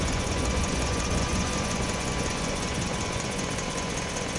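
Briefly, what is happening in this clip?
A vehicle engine running and revving, its pitch rising and falling.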